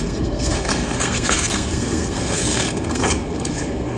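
Pages of a picture book being turned by hand: soft paper swishes and rustles, with a short sharp tap about one and a half seconds in.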